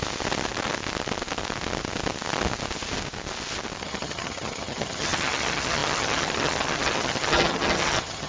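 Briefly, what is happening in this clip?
Mountain bike ride down a dirt forest trail heard through a rider-mounted camera: continuous rushing, crackling noise from the tyres, rattling bike and wind on the microphone, swelling louder several times.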